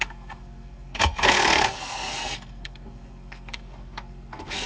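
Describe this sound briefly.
Mechanics' tools working on a pickup truck's dashboard.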